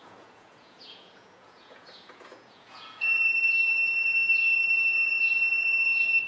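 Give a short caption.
A 5 V buzzer on an Arduino current-monitoring circuit sounding one continuous high-pitched tone.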